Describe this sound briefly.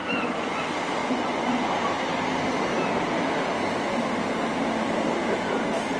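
A train running on the rails.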